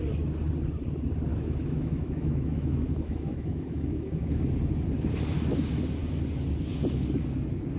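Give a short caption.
Steady low rumble of a passenger ferry under way, with wind buffeting the microphone and water rushing along the hull.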